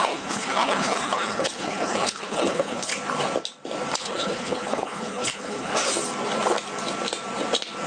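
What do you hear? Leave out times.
Close-miked chewing of sticky purple-rice bread coated in thick yellow sauce: continuous wet, sticky mouth sounds with many small smacks and clicks. A thin steady high tone hums underneath.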